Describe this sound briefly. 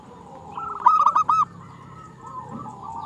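Female zebra dove (perkutut) calling over and over: soft rolling coos.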